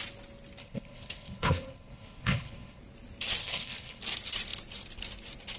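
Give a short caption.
Baking paper crinkling and rustling under gloved hands as minced-meat mixture is tipped out of a bowl onto it and spread.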